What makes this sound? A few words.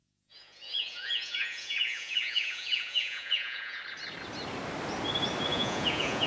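birds, waterfall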